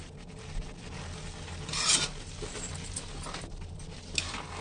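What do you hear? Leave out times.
A metal spoon stirring and scraping grated carrots around a steel pan, in irregular scrapes and knocks against the pan.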